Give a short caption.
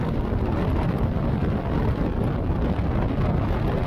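Cruiser motorcycle riding at speed: a steady, low rush of wind over the microphone mixed with engine and road noise.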